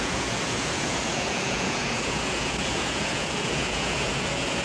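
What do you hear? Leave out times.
Steady rush of water from an indoor rock water feature, over a low hum.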